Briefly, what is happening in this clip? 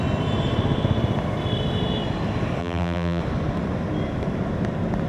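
Road traffic on a rain-soaked street: engines and tyres running through standing water, with a faint high beep repeating for the first part.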